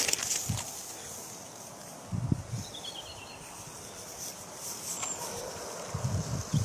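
Low gusts of wind buffeting the phone's microphone, with handling clicks, and a faint descending bird trill about two and a half seconds in.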